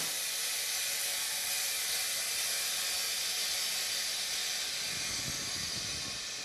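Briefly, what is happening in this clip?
Compressed air hissing out of a phone-screen bubble-remover pressure chamber as it is vented.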